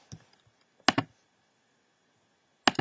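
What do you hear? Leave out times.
Typing on a computer keyboard.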